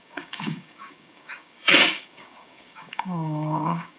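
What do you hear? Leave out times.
Small puppy snuffling and snorting in short puffs as it plays.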